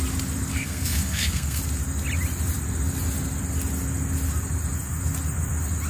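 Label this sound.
outdoor ambience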